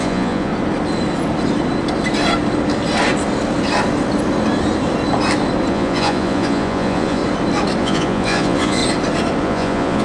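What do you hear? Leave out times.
Bauer GB 50 low-headroom hydraulic grab rig running steadily with a constant drone.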